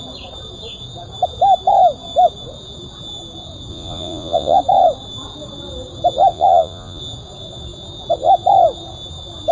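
Spotted dove cooing: a short phrase of two to four quick, arched coos, repeated about every two seconds, five times.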